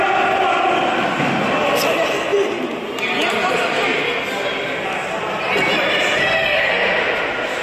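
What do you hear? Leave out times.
A futsal ball being kicked and bouncing on a hard sports-hall floor, a scattered series of thuds that echo in the hall.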